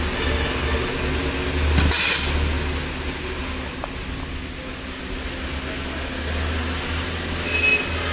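Pneumatic wire-stripping and terminal-crimping machine humming steadily as it runs. About one and a half seconds in there is a short, loud hiss of compressed air as the machine cycles on a wire.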